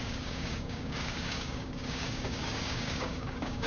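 Clear plastic packaging bag rustling and crinkling as it is worked off a foam RC jet fuselage being lifted out of its box, with a few light knocks near the end.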